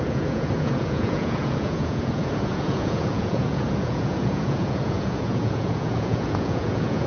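Steady rushing of a river flowing close by, an even noise that does not change.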